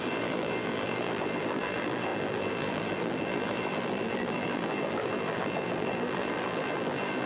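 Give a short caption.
Empty covered grain hopper cars rolling past, a continuous rumble and rattle of wheels on rail with scattered clicks and a steady high-pitched ring on top.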